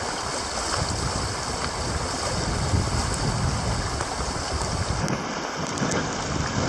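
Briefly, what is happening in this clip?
Shallow river running fast over gravel riffles, a steady rushing, with gusts of wind buffeting the microphone.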